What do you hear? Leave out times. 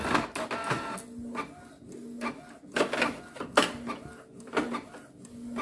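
Canon Pixma G3415 ink-tank inkjet printer printing a test page.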